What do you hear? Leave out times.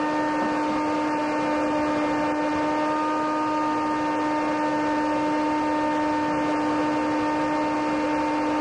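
A motor running at a steady speed, giving a constant pitched hum over a rushing noise; no hammer strikes are heard.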